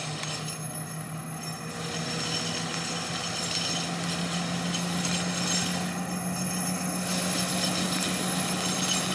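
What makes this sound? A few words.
diesel locomotive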